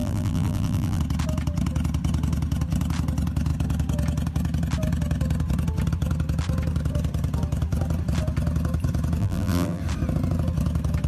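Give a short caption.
Indian Scout Bobber's liquid-cooled V-twin engine idling steadily through its twin exhaust silencers.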